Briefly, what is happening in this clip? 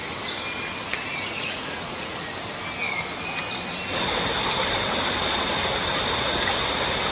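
Tropical rainforest ambience: insects trilling steadily at several high pitches with repeated short chirps, and a few brief bird calls.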